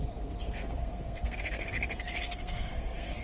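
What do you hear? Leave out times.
Vultures squabbling at a carcass, giving several harsh, rasping hisses and calls.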